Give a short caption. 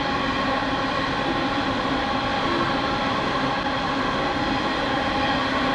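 An empty coal train hauled by diesel locomotives approaching and growing louder.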